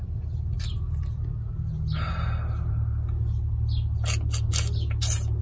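Steady low hum of a vehicle's engine idling, heard from inside the cabin, with a short soft hiss about two seconds in and a few faint clicks.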